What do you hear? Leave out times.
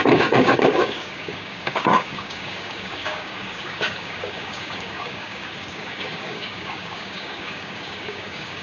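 Handsaw cutting through a thin plywood sheet with fast, even back-and-forth strokes.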